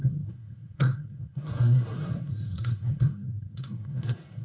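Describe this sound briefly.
About five sharp, isolated clicks and taps spaced irregularly, over a steady low hum.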